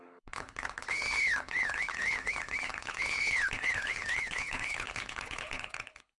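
Rapid clapping or clicking with a high whistle over it. The whistle holds a note that falls away, then runs through a quick wavering figure, and the phrase comes twice. Everything stops abruptly near the end.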